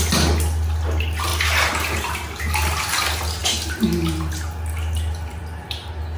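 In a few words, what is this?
water splashing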